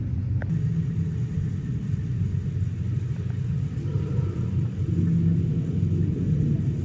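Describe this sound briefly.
Steady low rumble of a car driving.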